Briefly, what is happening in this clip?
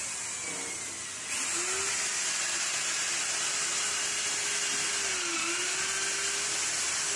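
A few knocks and taps.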